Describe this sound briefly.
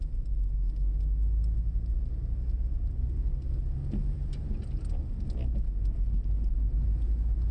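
Car driving on a suburban road, heard from inside the cabin.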